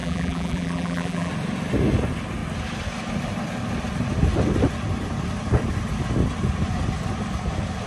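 The 11 hp Briggs & Stratton engine of a John Deere 111 riding mower running steadily as the mower drives along, with a few short thuds.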